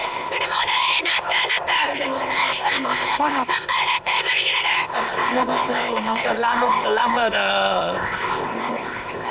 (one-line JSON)
{"title": "MG Road Area, Puducherry, Inde - Mahatma Gandhi Road - Pondicherry", "date": "2008-04-09 20:00:00", "description": "Mahatma Gandhi Road - Pondicherry\nManifestation\nAmbiance", "latitude": "11.93", "longitude": "79.83", "altitude": "9", "timezone": "Asia/Kolkata"}